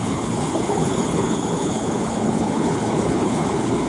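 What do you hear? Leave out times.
Siemens Class 350 Desiro electric multiple unit running past along the platform: a steady rumble of wheels on rail as its carriages go by.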